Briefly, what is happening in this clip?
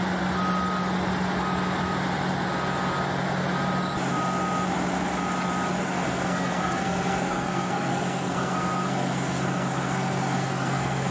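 The 350 hp Detroit Diesel engine of a Cedarapids profiler running steadily under load as the machine mills the surface and feeds its conveyor.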